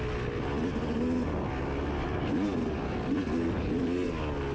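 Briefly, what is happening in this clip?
2016 Yamaha YZ250X's single-cylinder two-stroke engine running hard, its pitch rising and falling as the throttle is worked.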